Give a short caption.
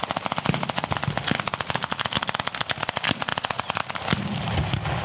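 A ground-level firecracker battery (batteria alla bolognese) going off.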